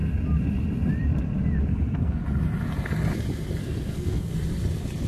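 Car driving on a wet dirt road, heard from inside the cabin: a steady low rumble of engine and tyres.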